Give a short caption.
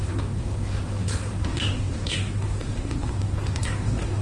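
Close-up eating sounds: a wooden spoon tapping and scraping in a paper food cup, with chewing and mouth clicks, heard as irregular sharp clicks.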